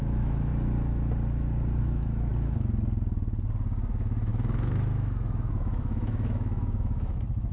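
Four-wheeler (ATV) engine running steadily as it drives laps through snow, towing a trailer to pack down the trail; the engine note shifts about two and a half seconds in.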